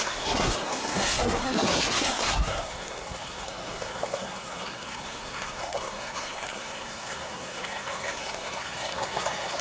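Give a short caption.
Shallow stream water running over a rocky bed, a steady rushing hiss.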